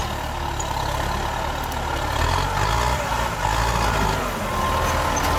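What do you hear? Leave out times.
Engines of two farm tractors with front dozer blades working under load as they push earth and a tree, the engine pitch rising and falling as the load changes.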